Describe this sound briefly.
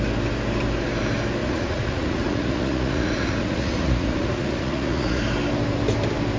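A steady machine hum throughout, with a few faint, light clicks and taps from handling small pins and thin wooden planks on a model boat hull.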